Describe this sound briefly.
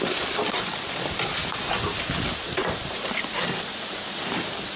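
Irregular scrapes and knocks of a shovel unloading soil from a tractor trailer.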